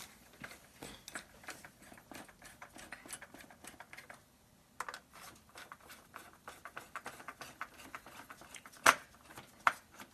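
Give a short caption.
Small metal parts and a screwdriver clicking and scraping against a PS4's metal shield and heatsink bracket as screws are put back in, with scattered sharp clicks.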